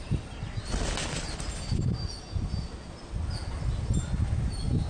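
A rose-ringed parakeet shaking and ruffling its feathers, a brief fluttering rustle about half a second in, amid low rumbling bumps.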